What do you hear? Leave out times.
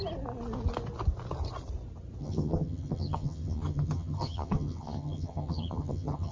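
Horse hooves knocking and scuffing irregularly on straw-covered dirt as the horse walks and shifts about.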